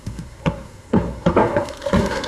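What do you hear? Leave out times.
Polishing paste squeezed from a plastic squeeze bottle.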